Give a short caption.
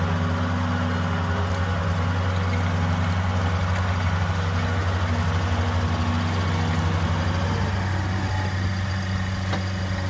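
Ransomes AR 250 ride-on rotary mower's engine running steadily.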